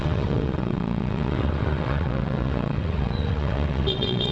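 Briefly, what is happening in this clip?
Honda motorcycle engine running steadily as the bike is ridden through town traffic.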